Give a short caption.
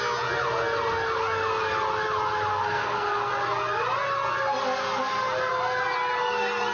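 Fire truck sirens sounding together.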